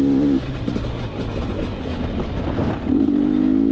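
Gas Gas EC 250 two-stroke dirt bike engine revving under throttle while riding rough ground, with a held note at the start and another that climbs in pitch from about three seconds in.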